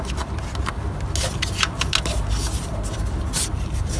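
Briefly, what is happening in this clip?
Hands working among the hoses, wiring and plastic parts of a car engine bay: scattered small clicks and knocks.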